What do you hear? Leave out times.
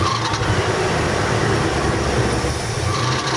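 Big-block Ford V8 with a four-barrel carburetor running steadily, fed from a temporary one-gallon lawnmower fuel tank; it runs like a champ.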